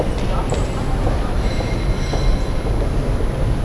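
A train's low rumble, with thin high squealing tones from its wheels for about two seconds in the middle.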